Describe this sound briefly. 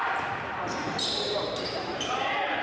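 Basketball dribbled on a hardwood gym floor, a run of knocks over continuous voices of players and spectators calling out, echoing in a large gym.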